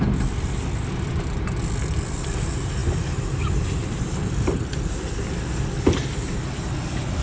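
A boat's engine running with a steady low rumble, with a couple of faint ticks over it.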